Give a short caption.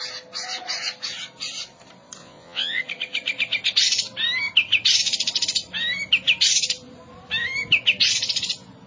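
Long-tailed shrike singing.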